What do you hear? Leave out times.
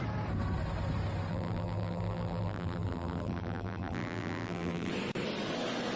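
Heavy diesel machinery.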